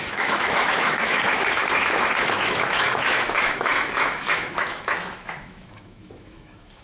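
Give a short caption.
Audience applauding.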